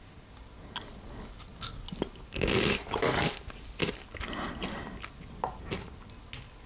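A person chewing a mouthful of crunchy cereal clusters (Knuspermüsli). The crunching comes in faint, irregular bites, loudest about two and a half seconds in.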